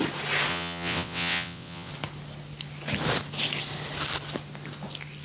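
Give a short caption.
Hands rubbing and sliding over skin and hair during a face and head massage: irregular soft swishes and brushing crackles, over a faint steady low hum.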